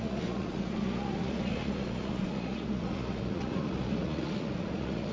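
Engine of a motorized outrigger boat (bangka) running steadily while under way, a constant low hum.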